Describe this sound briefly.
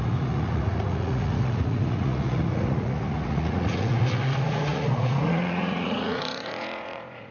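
Cars pulling away from a car meet one after another: a Cobra-style roadster, a C7 Corvette convertible and a Pontiac Firebird Formula. A low, steady engine note comes first.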